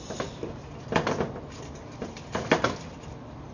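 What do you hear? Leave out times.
Kuhn Rikon manual safety can opener being twisted around the rim of a steel can.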